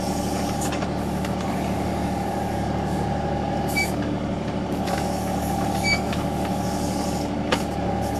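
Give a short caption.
Compact John Deere tractor's diesel engine running steadily under load as its 270B backhoe digs out a tree stump.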